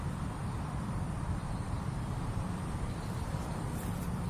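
Steady low rumble of road traffic from a nearby highway, with no single vehicle standing out.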